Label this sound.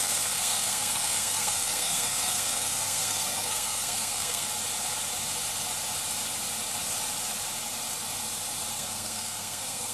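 frying food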